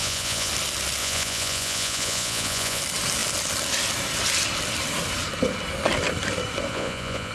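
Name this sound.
sizzling curry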